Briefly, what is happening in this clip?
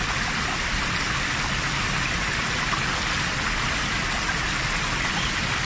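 A steady, even hiss with the character of light rain or running water.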